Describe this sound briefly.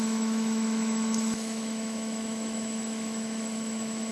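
A steady machine hum at one fixed pitch with overtones and a faint high whistle, from the CNC-converted milling machine's motor and electrics.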